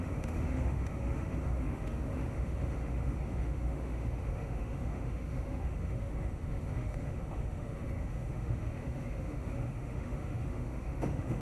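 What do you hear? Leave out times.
Steady low rumble of a moving diesel train, the NS 600-class shunting locomotive hauling its carriages, mixed with the running noise of the vehicle pacing it along the road.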